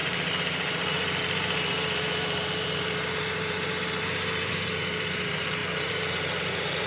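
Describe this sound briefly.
Diesel engine of a Mack grapple-loader truck running steadily while its hydraulic knuckle-boom crane is worked, with a few short knocks.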